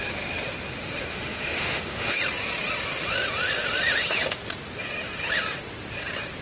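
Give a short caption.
Electric motor and drivetrain of a Rcmodelex LWB Toyota Hilux scale crawler whining in short bursts that rise and fall in pitch as it is throttled up a rock face.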